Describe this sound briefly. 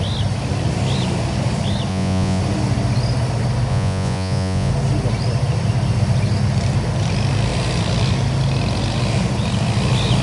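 Outdoor ambience: a steady low rumble with small birds chirping over it again and again, and a couple of faint clicks.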